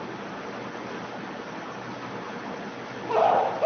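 A whiteboard marker writing on a whiteboard, with a brief louder squeak and a sharp tap near the end, over a faint steady hiss.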